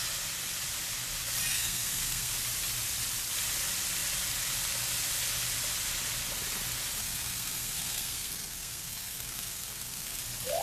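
Sliced duck meat sizzling steadily on a large, very hot iron griddle as it is stir-fried, an even frying hiss. Near the end, a short rising tone sweeps up briefly.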